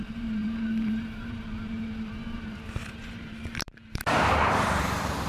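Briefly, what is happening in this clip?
Steady drone of a van's engine and road noise heard inside the cab at motorway speed.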